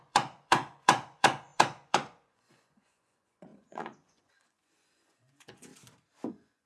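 A dog's tail wagging and knocking against the cabin's wooden wall: a loud, even run of knocks about three a second that stops a little over two seconds in. A few quieter knocks and rubs follow.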